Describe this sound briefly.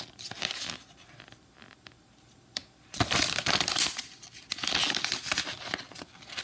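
Paper pages of an instruction booklet being handled and turned.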